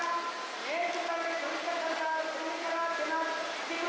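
A man's speech delivered loudly into a handheld microphone over a public-address system, with long, drawn-out vowels in an oratorical style.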